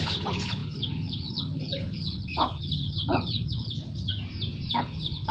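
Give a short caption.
Chickens clucking over and over in short calls.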